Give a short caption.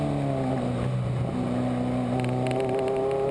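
Subaru's flat-four engine at speed on a racetrack.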